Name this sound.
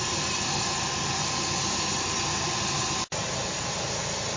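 flight deck noise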